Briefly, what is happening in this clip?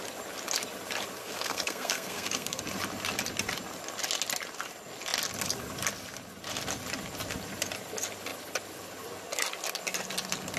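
Snails in their shells being stir-fried in a sizzling sauce in a metal wok: the shells clatter and knock as a wooden spatula scrapes through them.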